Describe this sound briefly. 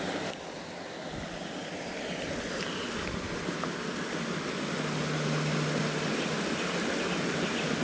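A small woodland brook babbling over mossy rocks and little cascades.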